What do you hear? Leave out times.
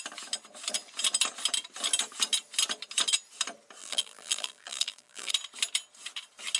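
Ratchet wrench clicking rapidly and unevenly as it is worked on the coilover's mounting nut.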